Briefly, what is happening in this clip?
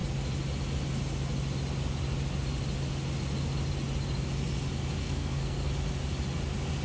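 Helicopter in flight heard from inside the cabin: a steady drone of engine and rotor with a strong, constant low hum.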